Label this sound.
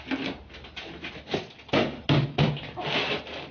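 chicken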